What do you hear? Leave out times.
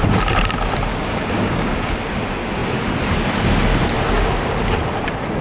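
Surf breaking around an open canoe, with wind buffeting the microphone.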